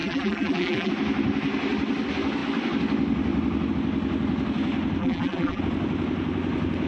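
Large diesel bus engine idling steadily.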